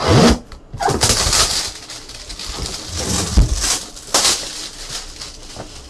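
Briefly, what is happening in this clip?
Plastic shrink-wrap being torn and crinkled off a cardboard box, with sharp knocks from the box being handled. Paper rustles as the box is opened.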